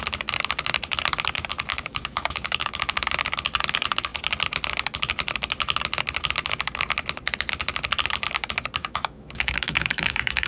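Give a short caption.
Typing on an SPM PL87A mechanical keyboard with Sea Salt linear switches, a steady stream of keystrokes.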